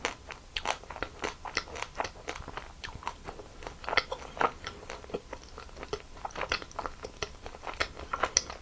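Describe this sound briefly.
Close-miked eating sounds: chewing a chocolate-coated ice cream bar, its hard chocolate shell crunching and crackling in dense little clicks.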